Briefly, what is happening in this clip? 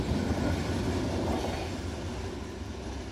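Long passenger train passing close by, its coach wheels clattering over the rail joints with a steady rumble.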